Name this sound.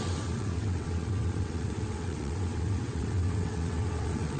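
marine diesel engine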